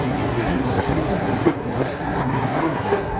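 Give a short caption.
New York City subway train running at low speed, its steel wheels clacking steadily over rail joints.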